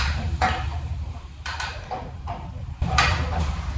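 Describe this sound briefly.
A steel chain rattling and clinking in short bursts as it is handled and hooked around an engine hanging from an engine hoist, over a steady low hum.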